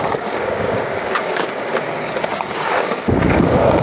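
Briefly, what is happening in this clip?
Skateboard wheels rolling on concrete, broken by many sharp clacks of the board popping and landing and the scrape of the trucks grinding a ledge. The rolling noise starts and stops abruptly several times as one clip follows another.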